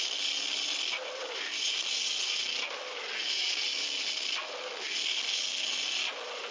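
Metal band playing live, with distorted guitars, bass and drums blurred into a harsh, bass-less roar by an overloaded handheld recording. The riff breaks briefly about every second and a half.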